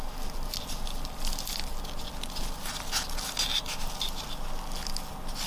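Soil substrate and dry leaf litter tipped and pushed by hand out of a clear plastic cup into a plastic enclosure: scattered soft patters and crackles of falling substrate and leaves, over a steady low hum.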